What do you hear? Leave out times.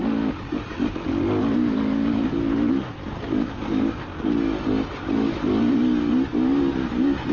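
KTM 300 XC-W two-stroke engine heard from the rider's own bike, its note rising and falling constantly as the throttle is opened and closed.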